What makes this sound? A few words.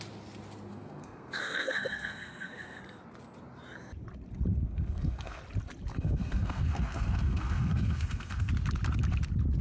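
dog splashing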